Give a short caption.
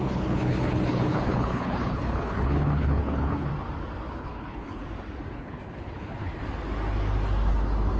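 City street traffic.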